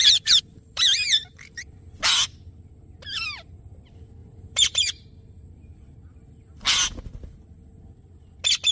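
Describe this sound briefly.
Indian ringneck parakeets calling: loud, harsh, high-pitched screeches in rapid series of several calls each.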